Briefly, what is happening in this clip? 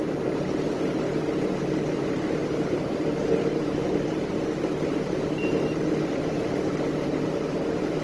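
City transit bus engine idling steadily, heard from inside the passenger cabin as an even, unchanging hum.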